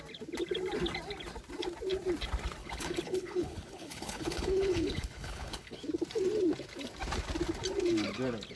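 Indian fantail pigeons cooing: a string of low coos that rise and fall, about one a second.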